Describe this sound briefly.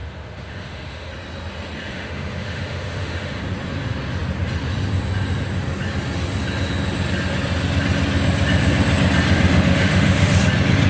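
Diesel-hauled train passing.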